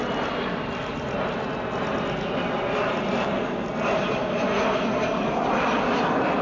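Jet engine noise from a Boeing KC-135R Stratotanker's four CFM F108 turbofans as the tanker flies past and banks away, a steady rush that grows a little louder in the second half.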